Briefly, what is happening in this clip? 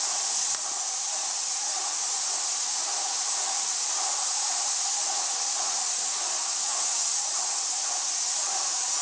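Airless paint sprayer spraying emulsion paint.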